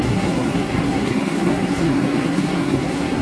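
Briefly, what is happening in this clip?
Steady cabin noise inside a Boeing 737-300 on descent: the hum of its CFM56-3 turbofan engines and the rush of air along the fuselage, heard from a seat beside the engine.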